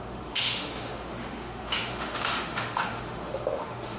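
A few soft knocks and rustles of a plastic measuring spoon and a plastic bottle of aloe concentrate being handled, with the spoon set down on the counter, over a steady low hum.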